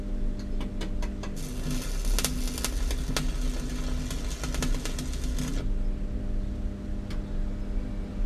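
MIG welder arc crackling and spitting for about four seconds while welding a wrought-iron scroll to a flat bar, after a few short crackles about a second in. A steady low hum runs underneath.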